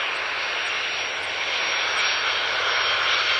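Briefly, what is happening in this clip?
Boeing 757 freighter's twin jet engines during landing: a steady jet noise with a faint whine on top.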